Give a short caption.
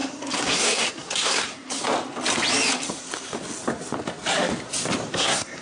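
Packing-line work noise.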